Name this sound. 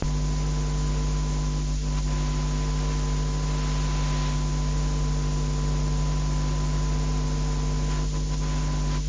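electrical hum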